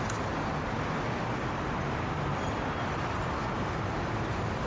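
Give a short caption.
Steady background noise, a low hum and hiss, broken by a few short sharp clicks.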